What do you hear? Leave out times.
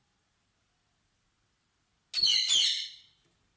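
Rosy-faced lovebirds calling.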